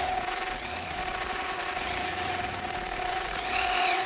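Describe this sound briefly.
A router running steadily while a drill spins a 3/8-inch square Doug fir blank through a jig against the router bit, turning it into a round arrow shaft.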